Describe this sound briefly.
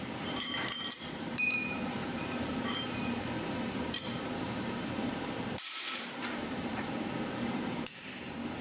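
Steel struck on an anvil with separate, irregular blows, some leaving a ringing tone.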